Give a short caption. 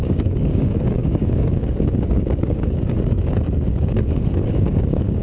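Touring motorcycle cruising at highway speed: a steady, loud low rumble of wind rushing over the microphone mixed with engine and road noise, unchanging throughout.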